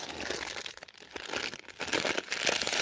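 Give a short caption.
Plastic packets of dry fishing groundbait crinkling and rustling as they are handled, torn open and poured into a metal bowl.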